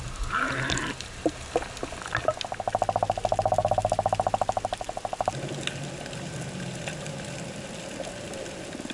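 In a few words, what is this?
underwater ambience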